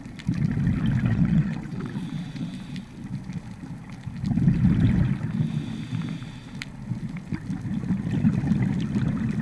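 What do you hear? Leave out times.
Scuba diver breathing through a regulator underwater.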